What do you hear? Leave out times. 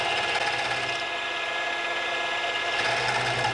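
Milling machine running with a small end mill plunging into a lathe top slide's V-groove, cutting a flat bottom ready for drilling: a steady motor and spindle whine.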